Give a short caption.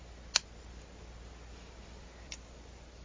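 Hard plastic LEGO Technic parts clicking as they are handled and fitted together into an open frame. About eight sharp, separate clicks come at irregular intervals.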